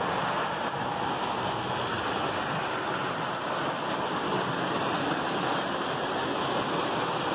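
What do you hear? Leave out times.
Toy electric trains running on metal track: a steady rumble and whir of wheels and motors that does not let up.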